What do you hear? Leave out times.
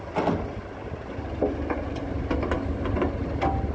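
Diesel engine of a Cat 312B hydraulic excavator running in a steady low rumble while it loads soil into a dump truck.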